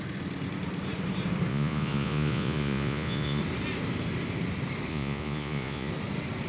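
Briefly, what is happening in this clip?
Dense stop-and-go road traffic of motorcycles, cars and buses.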